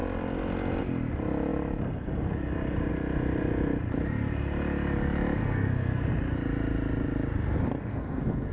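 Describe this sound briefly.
Honda CRF250L's single-cylinder four-stroke engine running under load on a dirt track, its pitch rising and falling again and again as the throttle opens and closes through the turns.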